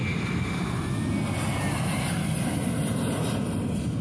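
Boeing 737-800's CFM56-7B turbofan engines at takeoff thrust during the takeoff roll: a loud, steady jet rumble, with a high hiss that swells in the middle.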